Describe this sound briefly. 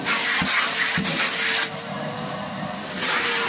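Henry vacuum cleaner running: a steady hum with bursts of rushing suction noise as the hose nozzle is pushed over carpet.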